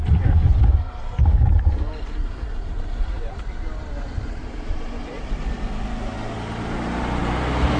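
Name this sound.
car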